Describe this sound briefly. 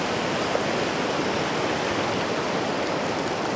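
Shallow water rushing steadily over beach sand as it flows into the sea, a continuous, even wash with foam.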